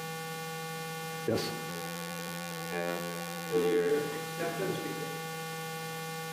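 Steady electrical mains hum, with a faint, distant voice asking a question off-microphone in the middle.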